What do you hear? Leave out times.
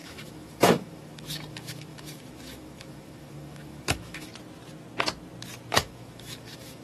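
Football trading cards being flipped and slid through the hands: faint, irregular clicks and snaps of card stock, a few of them sharper.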